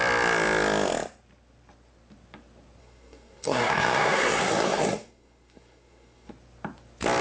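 Pneumatic staple and tack remover buzzing in three bursts of about a second and a half each, its chisel tip prying old tacks out of a wooden chair frame through the cloth edging.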